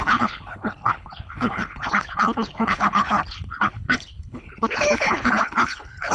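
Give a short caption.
Domestic ducks quacking again and again in short bursts, mixed with quick clicks of a bill pecking at watermelon rind.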